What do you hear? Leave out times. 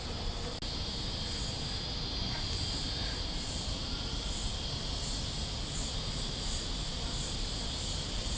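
Cicadas shrilling.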